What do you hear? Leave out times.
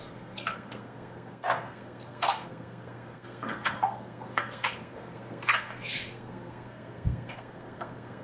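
Scattered light clicks and taps at irregular intervals.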